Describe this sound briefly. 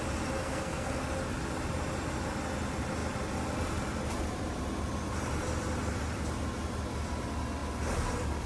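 MAN NL202 diesel city bus with a ZF gearbox running on the road, heard from inside the passenger cabin as a steady drone.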